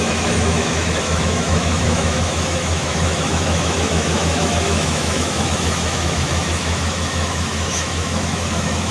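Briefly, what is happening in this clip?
Heavy truck traffic.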